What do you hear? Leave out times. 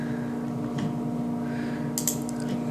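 A few soft clicks at a computer.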